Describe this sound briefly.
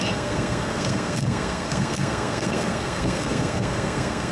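Small clicks and knocks of a JVC GR-SMX740 camcorder's tape-deck mechanism being handled and its gears turned by hand on the metal chassis plate.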